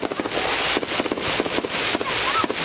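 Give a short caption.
Aerial fireworks display, with a dense run of sharp pops and crackles in quick succession as shells burst and their stars crackle.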